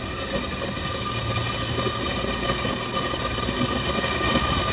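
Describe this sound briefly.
Steady mechanical hum with a faint high whine, slowly growing louder.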